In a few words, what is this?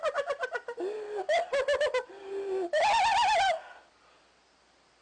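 laughter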